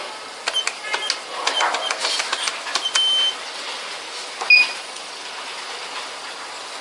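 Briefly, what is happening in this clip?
Burglar alarm control panel and its keypad beeping as keys are pressed: a run of short high beeps for the key presses.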